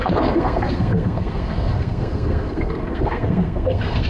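Steady wind and water noise around a small fishing boat, with a low constant rumble underneath and a brief louder burst near the start.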